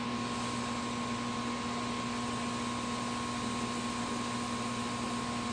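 Steady hum with a few constant tones, a low one and one higher up, over an even hiss.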